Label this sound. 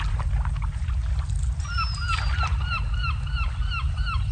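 water lapping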